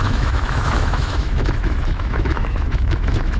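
Heavy wind rumble on the microphone while riding a bicycle, with a steady crackle of tyres rolling over gravel.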